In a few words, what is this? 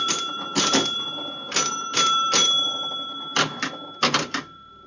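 pinball machine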